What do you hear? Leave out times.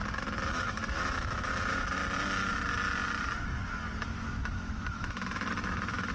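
Kawasaki KDX220 two-stroke dirt bike engine running under way, its note rising and falling as the throttle is worked.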